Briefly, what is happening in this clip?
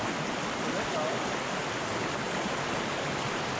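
Shallow river water rushing steadily over rock slabs and stones in small rapids.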